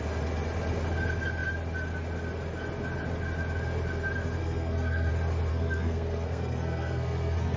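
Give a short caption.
A steady low mechanical hum, like a vehicle engine running, with a faint high squealing tone coming and going above it.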